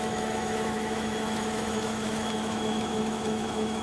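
Pet food extrusion line machinery running: a loud, steady mechanical drone with a constant hum.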